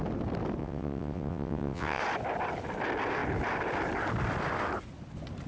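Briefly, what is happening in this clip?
Wind buffeting the microphone, a heavy steady rumble.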